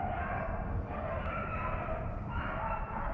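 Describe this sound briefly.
A pack of rabbit hounds baying without a break, several voices overlapping, as they run a rabbit.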